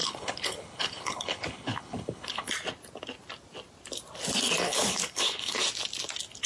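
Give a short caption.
Close-miked eating of whole marinated prawns: shells cracking as they are pulled apart, with biting and chewing in quick irregular clicks.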